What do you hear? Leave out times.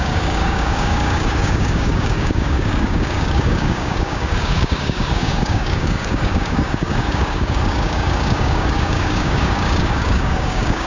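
Go-kart engine heard from an onboard camera, its pitch falling and rising as the kart slows for corners and accelerates out of them, over heavy wind buffeting on the microphone.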